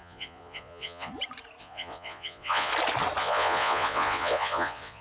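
Water splashing and churning as a catfish thrashes at the surface of a blackwater pool, starting about three seconds in, pausing briefly, then resuming near the end. Before the splashing there are faint, evenly repeated high chirps.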